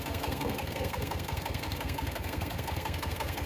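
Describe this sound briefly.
Single-cylinder diesel engine of a công nông (homemade Vietnamese three-wheeled farm truck) running steadily with a rapid, even knocking beat.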